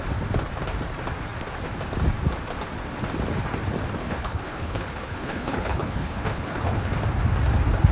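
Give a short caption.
Steady rain falling, with many small drop ticks, over a low rumble of street traffic.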